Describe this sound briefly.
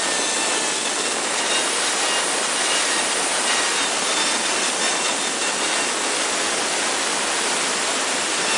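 Handheld electric plunge router running at full speed, its bit cutting a relief pattern into hardwood: a loud high whine over the rasp of the cut, the pitch dipping slightly at times as the cut loads the motor.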